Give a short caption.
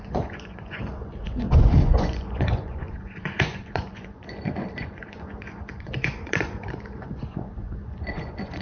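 Cat crunching dry kibble from a glass bowl: irregular crisp crunches and clicks as it chews.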